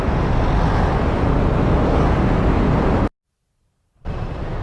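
Riding noise from a Yamaha Aerox scooter on the move: engine and rushing wind-and-road noise over a helmet-mounted microphone. It drops out to silence for about a second a little after three seconds in, then resumes.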